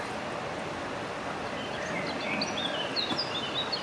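A songbird sings a quick run of short, pitch-stepping chirps through the second half, over a steady outdoor background hiss.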